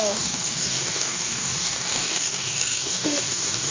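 Water running steadily from a sink tap as hands are washed, shut off at the end.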